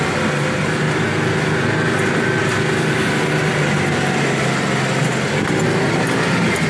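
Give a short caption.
Toyota 4Runner engine heard from inside the cabin while crawling a dirt off-road trail, its pitch rising and falling with the throttle.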